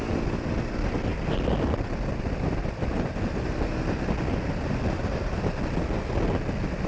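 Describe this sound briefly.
Riding at speed on a BMW R1200GS.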